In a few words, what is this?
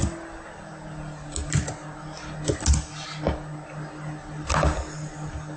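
computer keyboard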